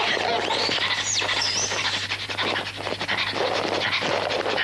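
A dog panting, with a few high squeaky glides about one and a half seconds in.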